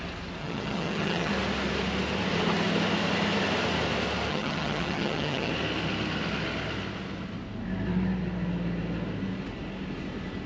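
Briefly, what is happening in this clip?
Chevrolet Silverado 2500 pickup's engine running steadily as the truck crawls through at low speed.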